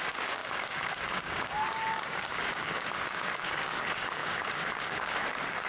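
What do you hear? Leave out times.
Audience applauding.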